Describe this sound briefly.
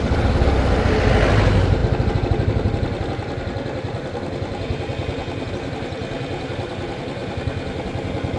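Royal Enfield Classic 350's single-cylinder engine running while riding.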